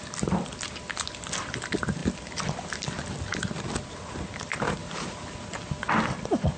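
Boston terrier gnawing a boiled pork rib bone: small, irregular crunches and clicks of teeth on bone and meat, with a louder burst of noise about five and a half seconds in.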